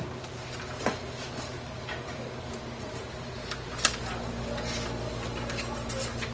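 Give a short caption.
Cardboard file folders being handled over a hanging-file drawer.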